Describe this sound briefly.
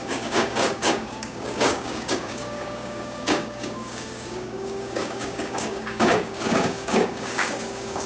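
Knife slicing open a cardboard box: a series of short scraping, rasping cuts through the cardboard.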